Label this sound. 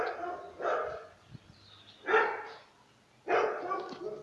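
dog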